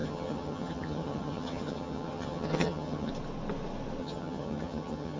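A person chewing pizza close to the microphone, with small wet mouth clicks and smacks and a louder smack just under two and a half seconds in, over a steady background hiss.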